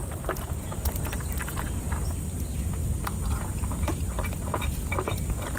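Young bushbuck calf lapping milk from a shallow plate: faint, irregular slurps and wet clicks, a few a second.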